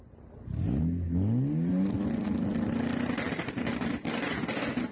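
Turbocharged Honda F20B four-cylinder engine revved up hard about a second in, then held at high revs for several seconds with a loud, raspy exhaust note.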